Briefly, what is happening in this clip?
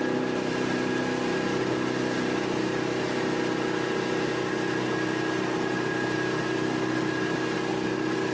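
The engine of a Hardy Navigator motor boat running steadily under way, heard from inside the cabin as an even hum with several held tones.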